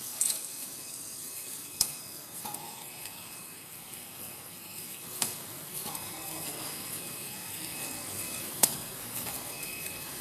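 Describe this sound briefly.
Automatic cotton swab making machine running.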